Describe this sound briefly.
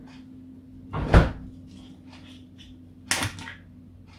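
Three short bumps and rustles of kitchen handling as vegetable oil is put onto baking parchment on a tray, the last one crisper, over a faint steady hum.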